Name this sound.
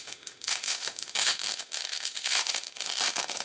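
booster pack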